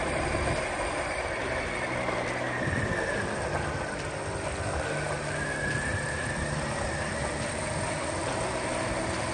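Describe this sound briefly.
The electric skateboard's 775 DC motor and gearbox whining under drive.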